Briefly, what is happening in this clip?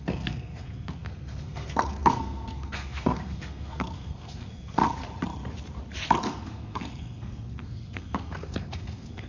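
Small rubber handball being slapped by open hands and bouncing off a concrete wall and court: irregular sharp smacks.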